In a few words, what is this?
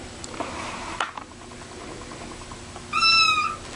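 kitten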